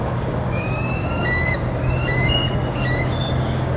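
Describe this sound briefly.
Bald eagle giving series of high, chittering warning calls in several bursts.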